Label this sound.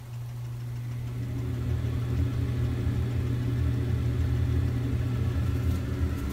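exhaust fan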